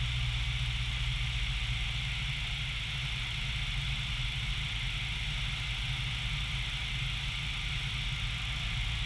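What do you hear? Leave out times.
Single-engine light aircraft's piston engine and propeller running steadily at reduced power on the landing approach, with a steady rushing hiss.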